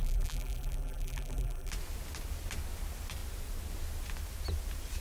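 Wind buffeting the microphone as a steady low rumble, with a scattering of sharp ticks.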